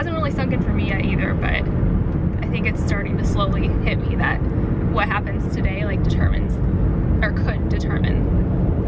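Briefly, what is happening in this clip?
Steady low rumble of road and engine noise inside a moving car's cabin, with voices talking over it.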